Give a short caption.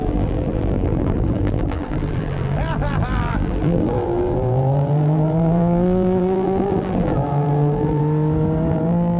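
Side-by-side UTV engine heard from the cockpit while driving over sand dunes, the revs rising and falling with the throttle.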